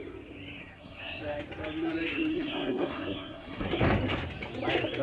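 Caged pigeons cooing, with higher chirps over the coos and a thump about four seconds in. The sound cuts off just before the end.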